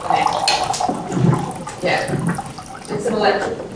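Indistinct talk from people in a conference room, voices that are not clear enough to make out words.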